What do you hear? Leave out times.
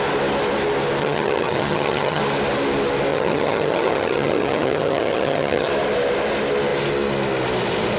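Saab 340 twin turboprop running at ground idle on the ramp: a steady, loud engine and propeller hum with turbine whine.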